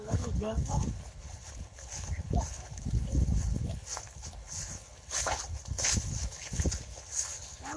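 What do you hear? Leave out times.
Wind buffeting the microphone in gusts.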